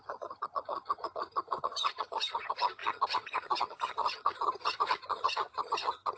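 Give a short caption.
Chukar partridge calling.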